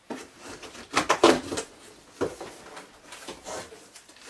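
Cardboard shipping box being unpacked: irregular scraping and rustling of cardboard flaps and packing being handled, loudest from about one to two seconds in.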